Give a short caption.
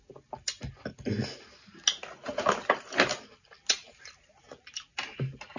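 Close-up wet chewing of juicy watermelon chunks, with squishy mouth sounds and many short sharp clicks and smacks.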